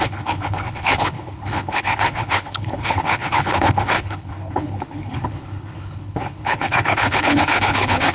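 Raw green mango being grated by hand on a flat stainless-steel grater: quick, repeated scraping strokes, several a second, easing off for a couple of seconds past the middle and then picking up again.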